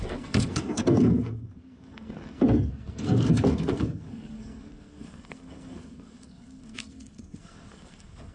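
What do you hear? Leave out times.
Fishing tackle being handled in an aluminium jon boat.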